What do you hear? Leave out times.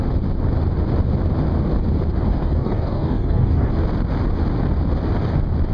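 Steady wind rush on the microphone over the low rumble of a motorcycle riding along at speed.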